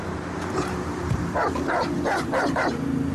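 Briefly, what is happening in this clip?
German shepherd barking.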